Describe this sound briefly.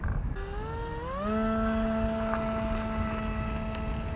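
Small brushless electric motor on a foam RC glider spinning a three-bladed pusher prop.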